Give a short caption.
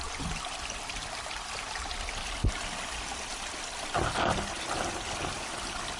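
Steady underwater hiss heard through a submerged camera resting on a gravel and shell bottom.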